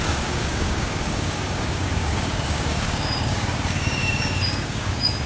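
Strong wind buffeting the microphone: a steady rushing noise with a heavy, fluttering low rumble.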